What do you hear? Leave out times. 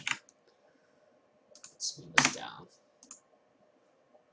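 Computer keyboard typing in short, scattered runs of key clicks with pauses between: code being entered.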